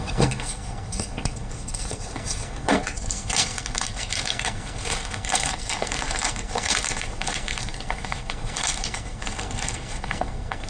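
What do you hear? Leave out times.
Hands crushing and crumbling dyed gym chalk: a soft, crackly crumble of powder broken by irregular sharp crunches and snaps as chunks give way.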